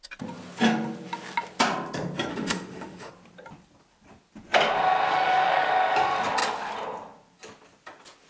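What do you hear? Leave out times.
Clicks and clatter of hand tools working on an electric motor.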